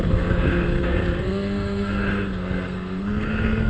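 E-flite Mini Pulse XT's stock 450-size brushless electric motor and propeller whining steadily on the takeoff roll, the pitch rising a little about a third of the way in and again near the end as the throttle opens.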